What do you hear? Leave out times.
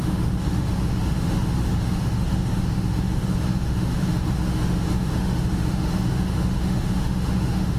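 Ford Trimotor's three radial engines running steadily in cruising flight, a loud, even low rumble heard from inside the cockpit.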